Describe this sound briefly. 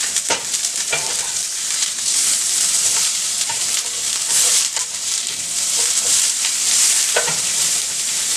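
Vidalia onion rings sizzling in butter in a nonstick frying pan, with a steady hiss. A black nylon slotted spatula scrapes and turns the onions, making scattered short clicks against the pan.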